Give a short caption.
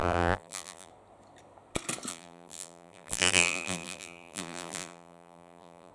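Plastic toy trains being handled, with scattered clicks and knocks.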